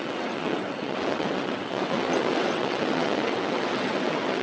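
Case IH 535 Quadtrac tractor working under load, pulling a Great Plains 4000TC turbo chopper vertical-tillage tool through dry, dusty ground: a steady mechanical rumble of engine, tracks and implement.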